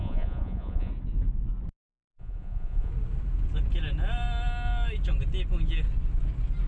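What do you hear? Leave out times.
Steady low road and engine rumble inside a moving car's cabin.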